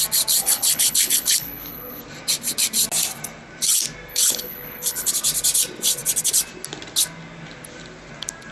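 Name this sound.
nail file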